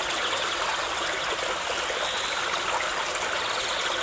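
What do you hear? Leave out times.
A small stream spilling in a low waterfall over rock ledges into a pool: a steady rush of water with trickling and splashing.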